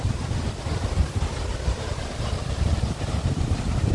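Wind buffeting the microphone: an uneven low rumble that rises and falls, with no other clear sound.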